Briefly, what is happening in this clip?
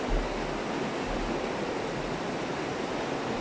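Steady rushing of a swollen, fast-flowing glacial mountain river full of white water.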